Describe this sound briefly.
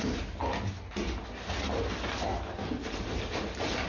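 Rottweilers and a smaller dog moving about on a tiled floor and sniffing at a person lying still, with claws clicking on the tiles and short dog noises.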